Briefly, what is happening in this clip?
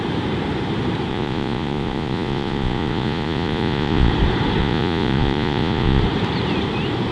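Steady outdoor ambience of wind hissing and buffeting the microphone, with a few low rumbling gusts.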